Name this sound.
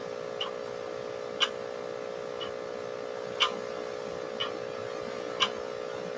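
clock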